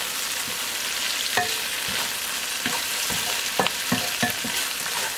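Taro cakes with pork and vegetables sizzling steadily in a nonstick wok, stir-fried with a wooden spatula that knocks and scrapes against the pan at irregular moments.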